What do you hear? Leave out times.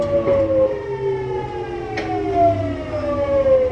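Hitachi GTO-VVVF inverter of a Kintetsu 1021 series electric train whining in several tones that fall steadily in pitch as the train brakes for a station stop.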